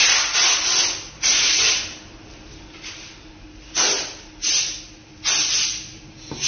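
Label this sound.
hiss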